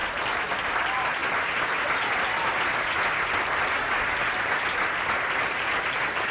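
Large stand-up comedy audience applauding and laughing at a punchline, a steady, loud wall of clapping.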